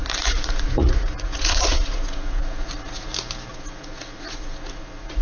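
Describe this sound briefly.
Foil wrapper of a trading-card pack being torn open and crinkled by hand.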